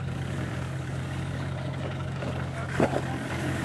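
Land Rover Defender 90's engine running at a steady low pitch as it crawls up a rocky ledge, with short sounds from about three seconds in.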